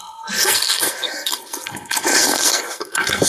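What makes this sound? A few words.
chewing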